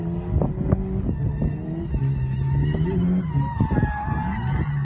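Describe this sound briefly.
Drift car's engine revving hard up and down as it slides through a turn with its tyres squealing.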